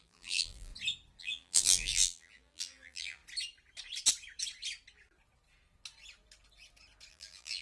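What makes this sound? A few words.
budgerigar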